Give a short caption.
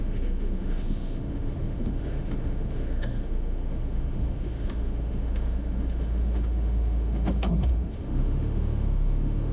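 Van engine and tyres heard from inside the cab while rolling slowly over a dirt lot: a steady low rumble.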